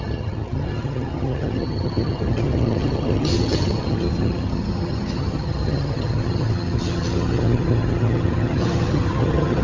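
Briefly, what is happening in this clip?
Tri-Rail push-pull commuter train arriving at a station platform.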